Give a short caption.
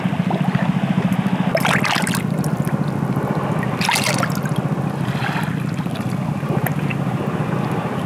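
Seawater trickling and dripping off a squid as it is cleaned and rinsed by hand at the water's edge, with several short splashes, over a steady background wash.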